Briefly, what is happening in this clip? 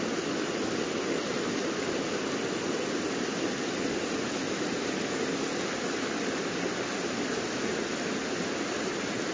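Fast-flowing river water rushing and churning over rocks, a steady unbroken rush.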